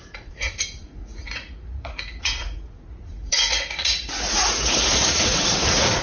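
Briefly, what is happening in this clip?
Black metal brackets and poles of a North Bayou mobile TV stand clinking and clanking as they are lifted out of the box, with plastic packaging rustling.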